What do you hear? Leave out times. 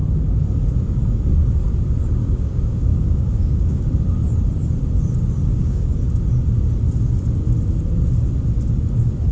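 Steady low outdoor rumble, with a few faint high bird chirps now and then.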